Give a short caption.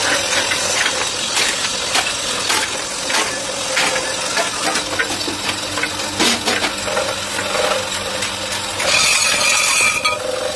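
Workshop noise in an aluminium casting shop: a steady machine hum with scattered sharp metal knocks and clinks.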